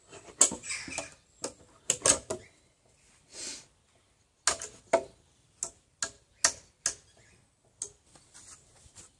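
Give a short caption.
Hammer blows on nails sticking out of a wooden beam.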